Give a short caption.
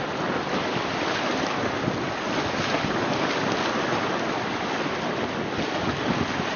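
Choppy sea water washing and splashing in a steady rush, with wind buffeting the microphone.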